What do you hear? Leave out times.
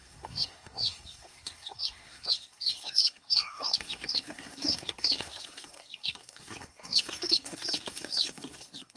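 Newly hatched chicks peeping constantly.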